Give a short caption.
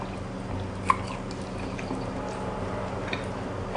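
Close-up eating of instant noodles: quiet chewing and mouth sounds, with scattered sharp clicks of a metal spoon and chopsticks against a ceramic bowl.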